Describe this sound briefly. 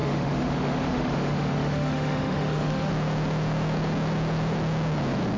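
Motorcycle engine running steadily while riding, with constant wind and road noise.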